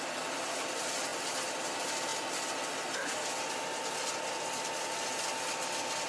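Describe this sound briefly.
Massey Ferguson 2220 tractor running steadily under load while mowing grass, heard from inside the cab, with a steady high whine over the engine noise.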